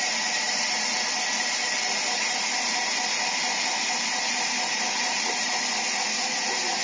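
Large belt-driven vertical band saw running steadily as wood is fed through the blade: a continuous high whine and hiss.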